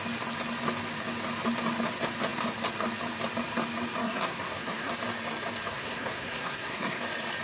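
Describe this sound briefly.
Electric meat grinder motor running steadily while crunching dry instant noodle blocks, with a dense crackle of snapping noodles.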